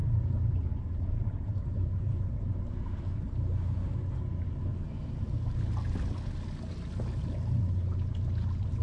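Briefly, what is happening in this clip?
Cast net being hauled in and emptied onto a boat deck.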